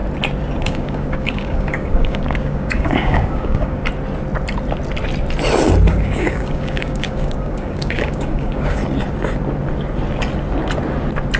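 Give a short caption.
A person eating close to the microphone: chewing and biting into food with many small wet mouth clicks and crunches, over a faint steady hum.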